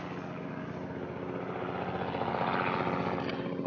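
Helicopter flying overhead, its rotor chop a fast, even pulsing over a steady engine note that grows louder as it approaches.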